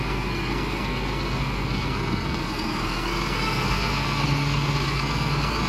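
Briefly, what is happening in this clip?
Heavy diesel engines running, from the big farm tractor and the transport truck.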